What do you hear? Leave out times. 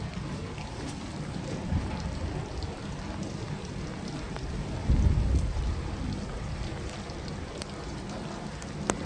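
Steady outdoor hiss.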